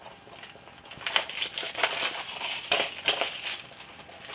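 DVD case and its packaging being handled to open it: irregular rustling and scraping for a few seconds, starting about a second in.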